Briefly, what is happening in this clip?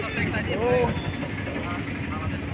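Steady vehicle engine and busy street traffic noise heard while riding through the road.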